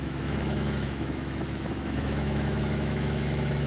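Semi truck's diesel engine running steadily at road speed, heard from inside the cab as a low drone with road noise, a little louder in the second half.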